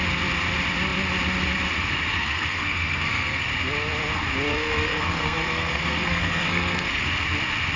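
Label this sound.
motorcycle engine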